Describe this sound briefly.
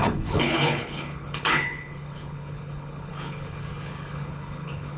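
Steel exhaust header scraping and knocking against the truck's frame and engine as it is worked up into place by hand, in irregular bursts of rubbing and clunks.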